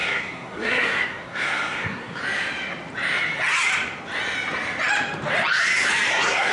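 A troop of Japanese macaques calling noisily: short, loud calls follow one another about every half second to second. The loudest come about three and a half and five and a half seconds in, and some calls sweep upward in pitch near the end.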